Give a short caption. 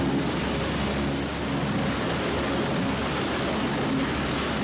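Plastic film recycling and extrusion line running on the plant floor.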